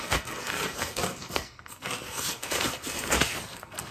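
Plastic mailer bag crinkling and rustling in irregular bursts as it is handled open and a paperback book is pulled out.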